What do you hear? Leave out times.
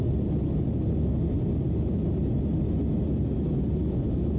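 Steady cabin noise of an Airbus A319 climbing after take-off: a low rumble of jet engines and airflow, heard inside the cabin from a window seat over the wing, with a faint steady high whine above it.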